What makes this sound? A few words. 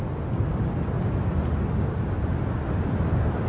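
wind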